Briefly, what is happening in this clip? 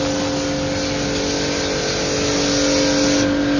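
Pressure washer running with a steady motor hum and the hiss of its water jet, cleaning a car's removed floor carpet.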